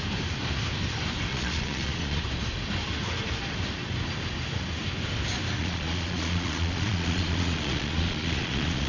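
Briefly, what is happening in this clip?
Freight cars rolling past on the rails.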